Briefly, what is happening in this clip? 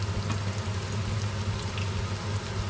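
Food frying in hot oil, a steady sizzle: diced onion sautéing in a wok to soften it until translucent, and eggplant slices frying in a pan of oil beside it. A steady low hum runs underneath.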